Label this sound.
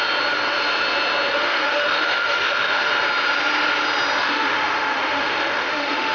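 jet engine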